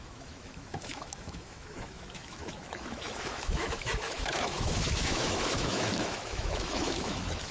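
Kayak paddle strokes and river water splashing and rushing around a kayak's hull as it cuts close past a rock into an eddy. There is a knock at the very start, and the rush of water swells up about halfway through for two or three seconds, then dies down.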